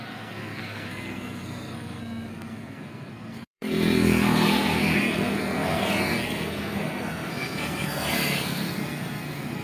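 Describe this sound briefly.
Road traffic passing close by: motor scooters and small cars going by one after another, each swelling and fading as it passes.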